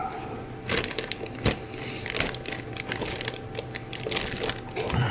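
Clear plastic bags of model-kit sprues crinkling and crackling as they are lifted and shifted in the box, with a couple of sharper clicks about one and nearly one and a half seconds in.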